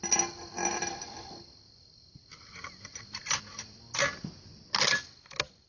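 A brass cartridge clinking against metal as it is loaded into a Remington 722 bolt-action rifle, followed by sharp metallic clicks of the bolt being pushed forward and locked closed. The loudest clicks come near the end.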